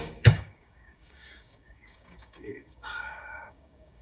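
A 36-lb Scythian horse bow shot with no string silencers: a sharp snap as the string is released, then about half a second later a second sharp thud as the wooden arrow strikes the target.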